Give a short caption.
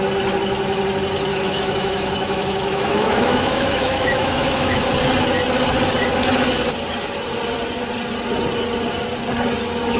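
Dry fertilizer spreader and its drive running.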